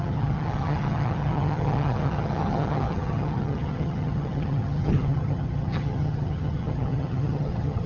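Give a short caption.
Dodge Charger Scat Pack's 6.4-litre 392 HEMI V8 through Dynomax Race Bullet mufflers, running at low speed with a deep, steady exhaust note as the car creeps out of a parking lot.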